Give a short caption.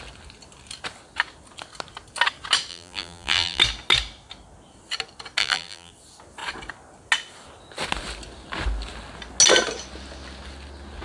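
Camping gear being handled and packed up.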